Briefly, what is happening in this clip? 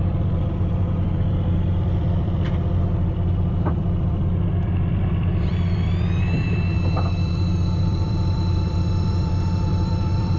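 Fishing boat's engine running with a steady low drone.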